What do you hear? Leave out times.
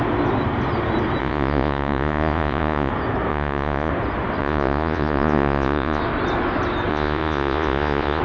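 Jet airliner noise from CFM56-powered Airbus A320-family jets: a steady rushing rumble as an A320 lands and rolls out.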